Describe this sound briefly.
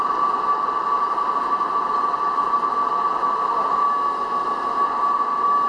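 Wheel loaders running near a truck: a steady mechanical hiss with a constant high-pitched whine.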